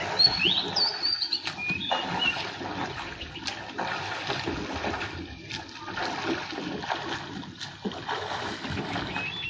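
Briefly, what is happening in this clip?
Steady wash of pool water noise with light splashing from a swimmer doing freestyle. A bird calls several times in short phrases of quick sliding, chirping notes.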